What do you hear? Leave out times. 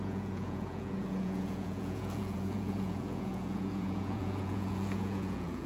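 John Deere X300 lawn tractor's Kawasaki engine running steadily under load as the tractor drives on its pedal-controlled drive.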